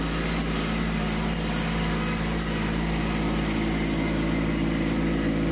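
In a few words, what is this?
tractor engine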